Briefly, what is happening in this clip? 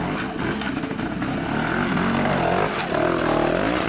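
Trials motorcycle engine revving up and down in irregular throttle blips as the bike picks its way up a rocky section.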